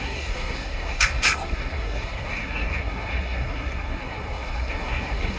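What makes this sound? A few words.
bird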